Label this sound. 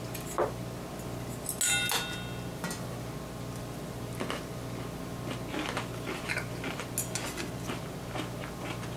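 tableware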